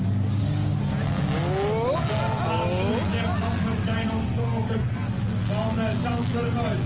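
Engines of several autocross cars running on a dirt track, with two or three of them revving up together about one to three seconds in as they accelerate. A PA announcer's voice runs over them.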